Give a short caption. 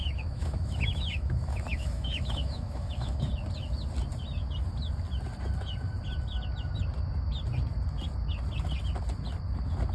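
A flock of young chickens peeping continuously while they feed, many short, high, falling peeps overlapping, over a steady low hum.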